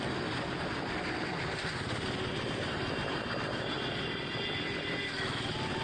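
Motorcycle engine running steadily as the bike circles the vertical wooden wall of a well-of-death drum.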